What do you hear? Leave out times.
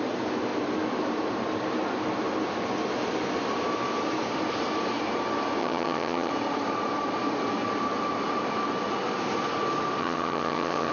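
Steady machinery noise of a truck factory hall.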